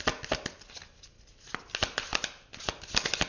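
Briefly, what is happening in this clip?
A tarot deck being shuffled by hand: rapid flicking and slapping of the cards.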